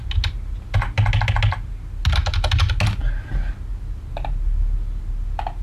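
Computer keyboard typing in three quick bursts of keystrokes, followed by a couple of isolated clicks further on.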